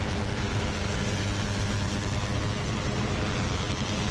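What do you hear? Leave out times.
Small-displacement motorcycle engines running hard at high, steady revs, heard from a bike riding at speed in a group.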